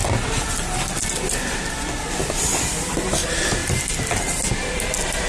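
Plastic wrapping crinkling and rustling as a boxed speaker is handled, with a sharp knock just after the start and scattered small clicks and taps.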